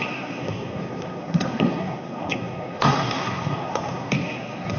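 Badminton rally: rackets hitting the shuttlecock with sharp cracks, the loudest about three seconds in, along with short squeaks of court shoes on the floor.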